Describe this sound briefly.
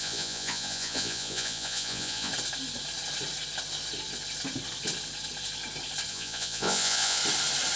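Green beans sizzling as they are stir-fried in a steel pot over a gas flame.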